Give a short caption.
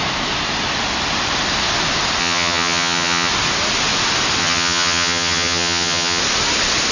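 The steady rush of Tortum Waterfall's falling water, heard close as a dense, even noise.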